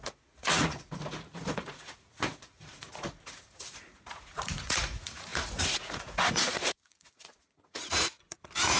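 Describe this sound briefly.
Knocks, clicks and scrapes of a folding table with metal legs being handled.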